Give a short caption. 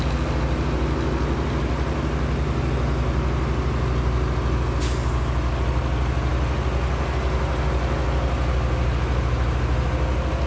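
A heavy truck engine idling steadily as a low, even hum.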